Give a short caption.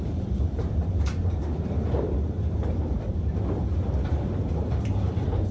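Train of steel mine cars rolling on narrow-gauge rails in a mine tunnel: a steady heavy rumble with irregular sharp metal clacks from the wheels and cars.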